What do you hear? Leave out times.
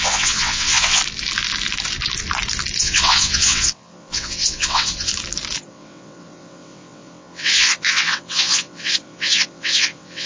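A metal spatula scraping and crunching crumbly lipstick out of a lipstick case.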